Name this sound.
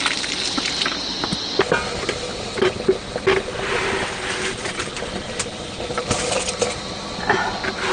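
water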